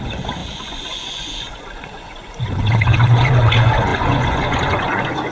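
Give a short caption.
Underwater sound picked up through a camera housing: a scuba diver's regulator breathing.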